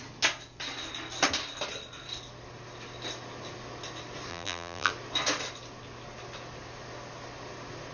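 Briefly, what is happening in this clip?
A cat batting a small plastic toy and a plastic cup around an empty bathtub: the toys skitter, rattle and knock against the tub in bursts of clattering.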